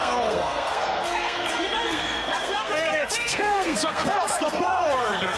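Arena crowd cheering and yelling in excitement at a dunk, with many overlapping whoops and shouts rising and falling, thickest in the second half.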